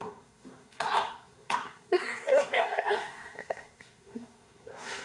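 A person gagging and retching in short, irregular heaves with burp-like sounds, on the verge of throwing up.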